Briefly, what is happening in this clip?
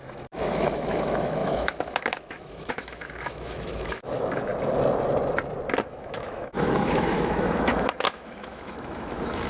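Skateboard wheels rolling on rough asphalt, with sharp knocks of the board popping and clattering on the ground as fakie bigspin kickflips are tried. The rolling stops and starts abruptly several times.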